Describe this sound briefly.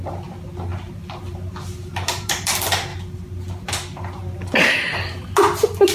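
Plastic water bottle crinkling and clattering on a tile floor as a small puppy carries and drags it, with many sharp clicks and taps.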